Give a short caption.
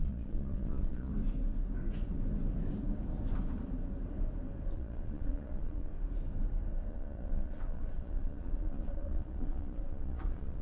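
A two-car ČKD Tatra T6A5 tram set running along the track: a steady low rumble, with a faint whine that climbs slowly in pitch as the tram gathers speed. Scattered short clicks and knocks come from the wheels and rails.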